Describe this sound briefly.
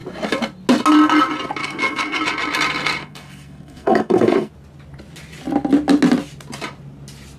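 Household objects clattering and knocking as a toddler handles them.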